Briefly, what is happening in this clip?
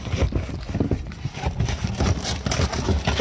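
Footsteps on an asphalt-shingle roof: a run of irregular knocks and scuffs over a steady low rumble.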